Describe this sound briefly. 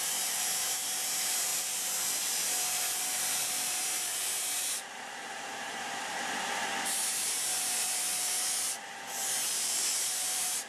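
Disc sander running with a steady motor hum while padauk wood handle scales with steel pins are pressed against the abrasive disc.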